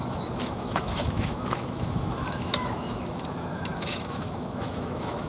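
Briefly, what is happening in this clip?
Hand trowel digging and scraping into garden soil and dry mulch in short, irregular strokes.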